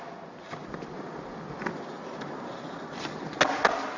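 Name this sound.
skateboard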